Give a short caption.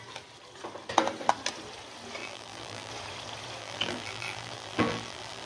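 A steel spatula stirs and scrapes through a thick masala gravy simmering and sizzling in a kadai. The spatula knocks sharply against the pan a few times.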